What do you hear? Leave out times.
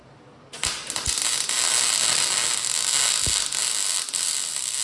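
MIG welder arc crackling and hissing steadily as a bolt is welded onto a steel skid plate.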